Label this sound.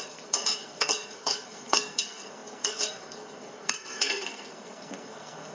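frying pan stirring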